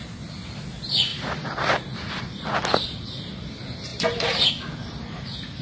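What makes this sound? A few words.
bird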